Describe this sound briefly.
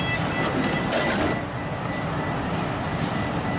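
Passenger train running along the track.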